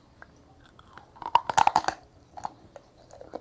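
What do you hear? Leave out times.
Close-miked mukbang eating: crunchy bites and chewing.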